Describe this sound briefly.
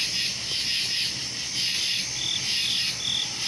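Night insect chorus of crickets chirping in rapid, regular pulses.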